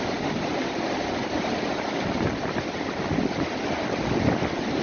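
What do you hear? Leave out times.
Fast-flowing floodwater rushing past a bridge's piers.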